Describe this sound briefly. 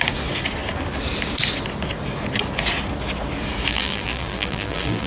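Small clicks and scrapes of hands fitting the throttle linkage back onto a Stihl chainsaw's carburettor.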